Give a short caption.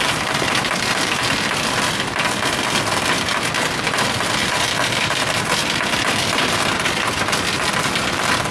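Rain pattering close by, a dense run of small drop ticks.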